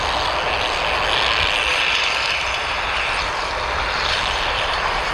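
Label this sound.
wind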